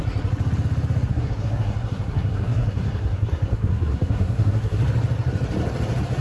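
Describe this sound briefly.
Motorcycle engine running steadily at low speed, a low hum, with voices heard now and then over it.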